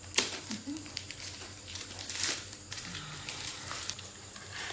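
Clear plastic bag crinkling as it is handled, in irregular rustles and crackles.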